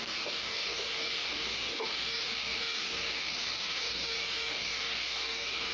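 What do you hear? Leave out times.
Steady hiss of air-charged cleaning foam spraying from a foamer hose nozzle, slowly growing louder, over a faint steady hum, with a couple of light clicks.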